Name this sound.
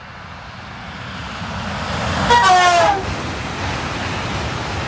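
train horn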